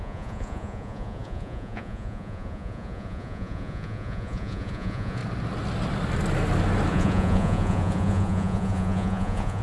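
A car drives past, growing louder over several seconds to its closest about three-quarters of the way through, then beginning to fade. Tyre noise on the road with a low engine hum.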